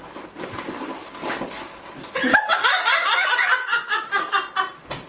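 Soft rustling of a canvas tote bag with a few light clicks. About halfway in, two women burst into loud, high-pitched laughter.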